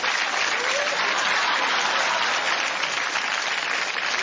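Studio audience applauding steadily, a dense, even clapping.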